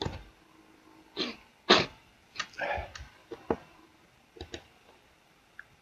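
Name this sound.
computer mouse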